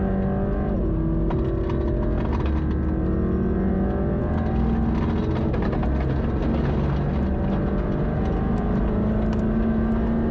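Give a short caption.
Mercedes-AMG GT Black Series' 4.0-litre twin-turbo V8 under hard track driving, heard from inside the cabin.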